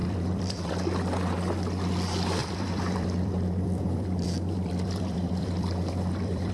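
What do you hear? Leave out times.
Steady low hum of a large ship's machinery running across the harbour, under an even hiss.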